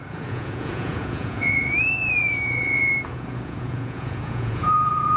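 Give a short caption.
Common hill myna whistling four clear whistles.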